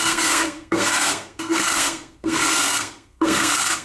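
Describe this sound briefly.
Sanding block rubbed back and forth along the wooden rim of a stave-built bağlama bowl, truing the edge where the soundboard will be glued.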